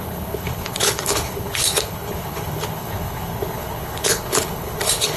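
Sharp, irregular clicks and taps of desoldering tools, a solder sucker and a soldering iron, working the joints of a potentiometer on a small circuit board to free it.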